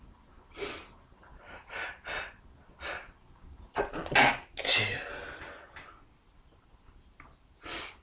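A man stifling a series of sneezes: short, held-in bursts of breath, one after another. The loudest two come in quick succession about three and a half to four and a half seconds in, and one more comes near the end.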